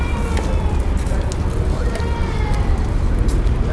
Town Hall, Reading, UK - The clock strikes six
This is the sound of the Town Hall Clock striking six. I was walking home after a day of recording in Oxford, and I noticed that there was a little time to set up microphones ahead of the hour striking. I attached two omni-directional microphones to a bicycle frame with velcro, and settled in to listen to my town. This area is pedestrianised, but there is a fairly large bus route passing through to the side of it... so you can hear the buses and taxis, but lots of lovely bikes as well, and people walking, and the festive feeling and laughter at the end of the working day in the town, in summer.